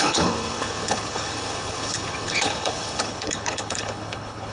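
Sharp clicks and knocks from an animal control truck's compartment door and latch being handled: a couple of knocks at the start, a loud one about two and a half seconds in, then a quick run of lighter clicks.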